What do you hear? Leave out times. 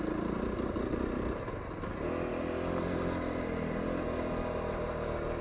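Aprilia RX125 motorcycle engine running on the move. Its note holds steady.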